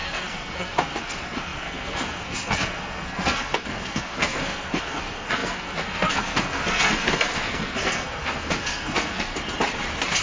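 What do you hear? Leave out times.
Wheels of a Pakistan Railways passenger coach clattering over rail joints and points at slow speed as the train pulls into a station, over a steady low hum.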